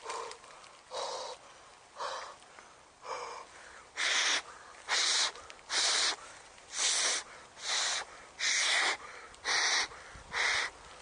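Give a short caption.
A man breathing hard and close to the microphone.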